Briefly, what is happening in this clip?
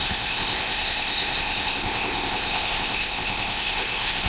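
Sawmill's vertical band saw running steadily, sawing lengthwise through a palm tree trunk.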